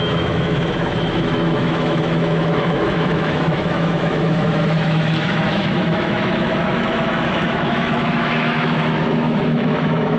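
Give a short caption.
NH90 military helicopter flying a low display pass, its rotors and twin turbine engines making a steady, loud drone with a constant low hum.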